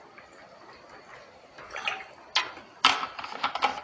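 Plastic drinking bottle handled close to a clip-on microphone: faint sounds at first, then from about two and a half seconds in a run of sharp plastic clicks and knocks as its flip-top lid is worked shut.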